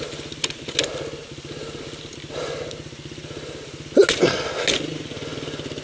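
Honda XR400's single-cylinder four-stroke engine idling steadily, with a couple of sharp clicks about a second in and a louder clatter of knocks around four to five seconds in.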